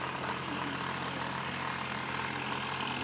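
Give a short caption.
New Holland 5510 tractor's three-cylinder diesel engine running steadily under load while driving a rotavator through the soil.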